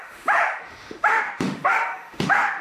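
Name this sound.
dog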